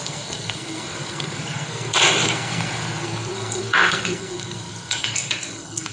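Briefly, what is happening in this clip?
Sandwich bread toasting on a hot flat iron tawa, with a spoon scraping and clinking as it spreads a topping on a slice.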